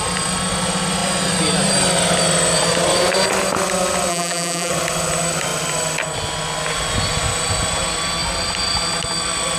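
Quadcopter drone's propellers whining steadily in flight, the pitch wavering as it manoeuvres. Sharp clicks come now and then.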